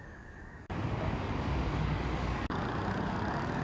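Road traffic on a city street, cars passing. It starts abruptly about a second in and is loud, with a brief break near the middle.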